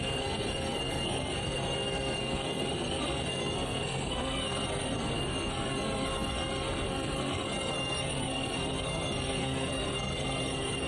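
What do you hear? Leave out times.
Onboard recording of a Specter v2 FPV plane's electric motor and propeller running steadily in cruise, a constant whine of several steady tones over a heavy rush of wind noise.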